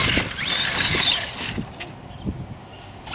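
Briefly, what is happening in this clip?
Traxxas Stampede 4x4 VXL RC monster truck's brushless motor whining up and down in pitch under bursts of throttle, in two spells with a short lull between, over wind rumble on the microphone.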